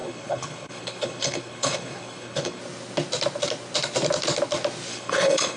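Typing on a computer keyboard: a run of separate key clicks at an uneven pace, coming faster in the last couple of seconds.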